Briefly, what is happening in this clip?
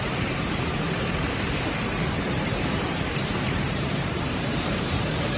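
Steady, loud, even industrial din in an aluminium coil factory hall, with no distinct knocks or voices.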